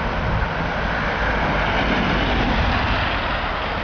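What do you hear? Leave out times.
City street traffic.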